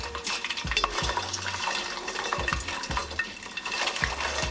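Starch-coated hairtail (cutlassfish) pieces deep-frying in hot oil in a stainless steel pot: a steady sizzle and crackle with scattered sharp clicks.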